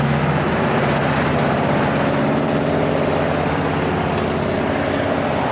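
A steady engine drone, level in pitch, growing louder through the first few seconds and fading toward the end.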